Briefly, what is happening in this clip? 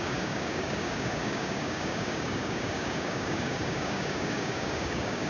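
Whitewater river rushing over boulders in rapids, with a waterfall pouring into it: a steady, unbroken rush of water.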